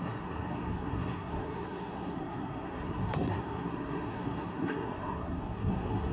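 The trunk lid of a Ferrari 599 GTB Fiorano is shut with a single sharp thud about three seconds in, over steady background noise.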